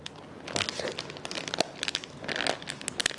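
A plastic snack packet crinkling as it is handled and torn open: a run of irregular sharp crackles.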